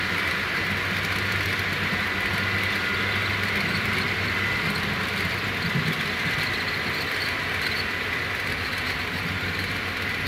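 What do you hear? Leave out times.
Model Union Pacific streamliner passenger train running past: a steady whir of wheels and motor with diesel engine sound from its onboard sound decoder. It grows louder as the train approaches and fades as it moves away.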